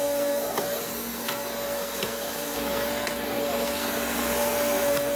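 Menzi Muck M545 walking excavator running, a steady mechanical whine from its engine and hydraulics, with short sharp clicks about once a second.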